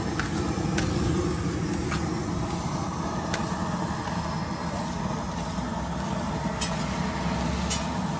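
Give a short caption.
Steady street traffic rumble of passing cars and trucks.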